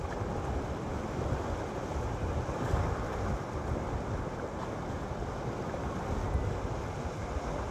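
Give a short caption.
Sea waves breaking and washing over a rocky shore: a steady, unbroken surf.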